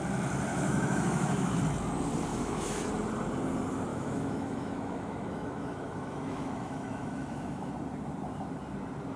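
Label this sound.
bus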